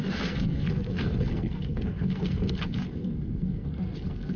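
Wind buffeting the microphone on a small fishing boat at sea: a steady low rumble with scattered sharp clicks and knocks.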